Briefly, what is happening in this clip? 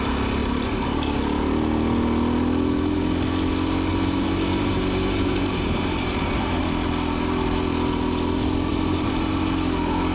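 Rieju Marathon Pro 125 enduro motorcycle's engine running while riding, its revs repeatedly dropping off and climbing again as the throttle is worked.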